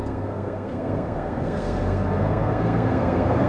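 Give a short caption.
Diesel engine of a JR KiHa 75 railcar, heard from inside the car.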